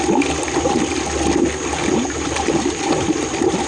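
Fermenting tea spiraling in a vortex inside the KNFVortex brewer's bucket, churning steadily with irregular gurgles and splashes as water and air come out of the outlet pipe.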